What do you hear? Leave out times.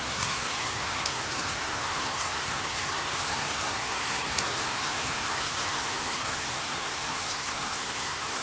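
Steady rain falling, a soft even hiss with scattered drop ticks.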